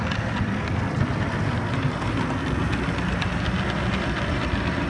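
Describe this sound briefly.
Model camel-class steam locomotive and tender running along the layout track: a steady whirr of the motor and wheels rolling on the rails, with light clicks.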